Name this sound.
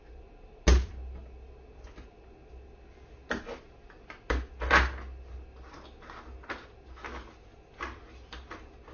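chainsaw chain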